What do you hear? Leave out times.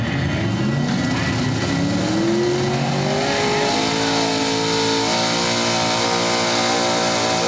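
Small-block V8 engine of a 4x4 pulling truck, under full load dragging a weight-transfer sled.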